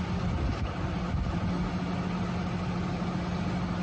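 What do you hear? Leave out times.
Tilt-tray tow truck's engine running steadily while the car comes off the tray, with scattered knocks and clunks.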